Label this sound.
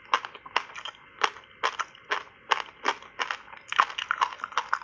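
ice eating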